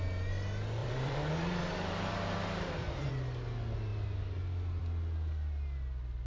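A rock-crawling buggy's engine revs up and back down over a few seconds, then runs steadily at low revs.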